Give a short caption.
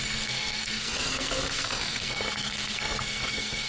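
Drill-driven mixing paddle whirring in a plastic cup of two-part expanding foam, a steady motor hum with small clicks and scrapes of the paddle against the cup, mixing the foam before it starts to react.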